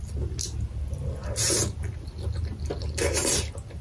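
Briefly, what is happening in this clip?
Close-miked chewing of boiled goat-head meat, with wet mouth noises and occasional crunches and bites in separate short bursts.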